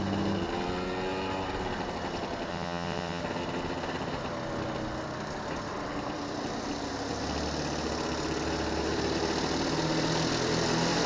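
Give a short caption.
Small motorcycle engine running.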